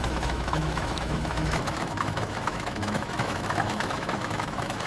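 Rain falling on a parked light aircraft, heard from inside the cockpit as a faint hiss full of small scattered drop ticks. A low hum underneath stops about two seconds in.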